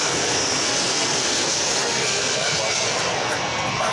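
A Boeing 747-400 passing low overhead on final approach: its four jet engines make a loud, steady noise with a high whine that slowly falls in pitch.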